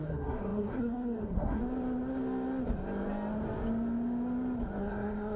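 Citroën C2 R2 rally car's engine, heard from inside the cabin, running hard under load through a stage. Its note climbs and drops back about four times as the driver accelerates, lifts and shifts gear.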